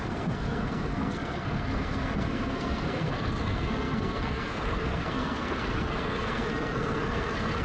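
Boat under way on a lake: a steady motor hum with water rushing and splashing along the hull.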